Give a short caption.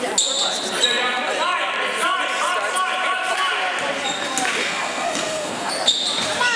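Girls' basketball game in a gymnasium: the ball bouncing on the hardwood floor and sneakers squeaking, under overlapping shouts from players and spectators.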